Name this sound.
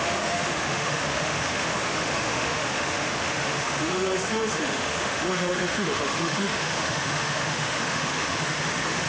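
diesel engine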